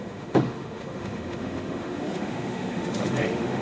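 Cab interior of an International TranStar under way, its Cummins Westport ISL G spark-ignited natural-gas engine running low and quiet. A faint whine rises in pitch and the sound grows gradually louder as the truck picks up speed. A single knock comes about half a second in.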